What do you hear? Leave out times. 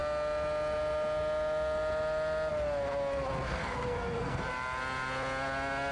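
Spyker F8-VII's Ferrari V8 Formula One engine heard from the onboard camera, held at high revs.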